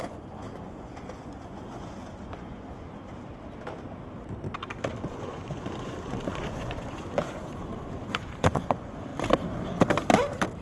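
Skateboard wheels rolling over concrete paving, growing louder as the board comes closer. In the last few seconds come several sharp clacks of the board's deck and tail striking the ground.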